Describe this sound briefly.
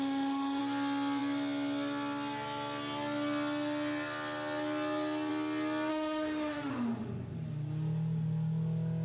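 Polaris Pro R four-cylinder engine, breathing through a 3D-printed 68 mm prototype throttle body, running loud under load on a dyno. Its note climbs slowly and steadily through a long pull.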